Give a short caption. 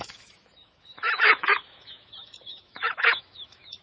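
Mallard ducks quacking in short clusters of quick calls.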